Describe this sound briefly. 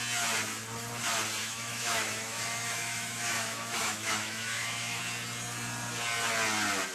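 Electric forage chopper running steadily.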